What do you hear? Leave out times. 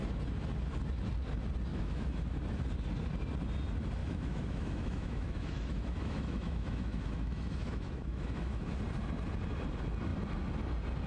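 Freight train's boxcars rolling past: a steady, loud rumble of steel wheels on rail.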